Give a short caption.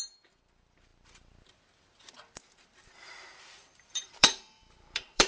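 Hand tools on the rear strut's lower mounting bolt: scattered metal clinks, knocks and scrapes.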